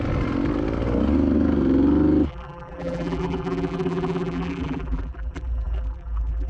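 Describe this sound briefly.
Dirt bike engine running under throttle.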